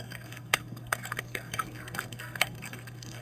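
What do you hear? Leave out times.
A spoon stirring a runny mix of barbecue, teriyaki and honey-mayonnaise sauces in a bowl, with irregular clinks and scrapes against the bowl.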